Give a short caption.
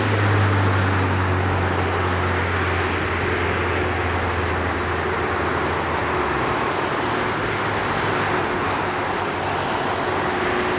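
Airbus A380-861 jet airliner landing: its four Engine Alliance GP7270 turbofans make a loud, steady jet noise as it passes close and touches down.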